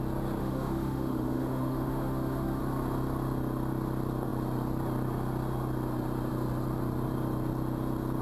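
Arctic Cat 700 ATV engine running at a steady speed as the quad rides along a muddy trail.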